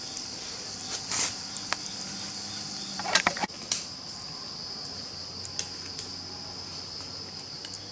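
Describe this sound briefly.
Steady chirring of crickets.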